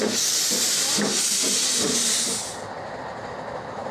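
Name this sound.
steam train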